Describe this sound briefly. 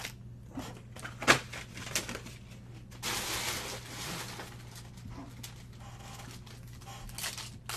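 Foil trading-card pack wrappers being torn open and crinkled, with rustling of packs and cards handled, and a few sharp knocks. A low steady hum runs underneath.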